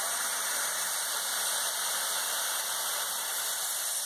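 Air casters hissing steadily as compressed air escapes from under their pads, floating a loaded boat cradle across a concrete floor.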